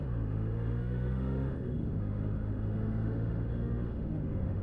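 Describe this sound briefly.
Modified Bajaj Pulsar's single-cylinder engine, breathing through an Akrapovic exhaust, accelerating hard.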